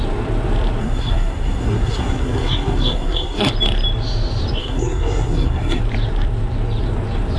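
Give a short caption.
Steady low rumble of wind and road noise on a GoPro HERO 12 carried on a moving bicycle.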